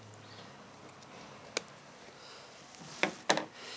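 Scissors snipping through the cloth of a seat heater pad, with hands handling the fabric: a few faint, sharp clicks, one clearer snip near two seconds in, and two short louder sounds near the end.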